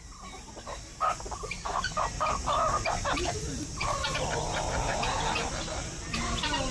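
Birds calling: a run of short, quick clucking calls, then a longer drawn-out call about halfway through, followed by more calls.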